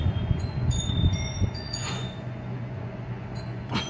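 Wind chimes tinkling in gusty storm wind, several high notes ringing out at scattered moments, over a continuous low rumble of thunder. A brief sharp crackle comes about two seconds in, and another about four seconds in.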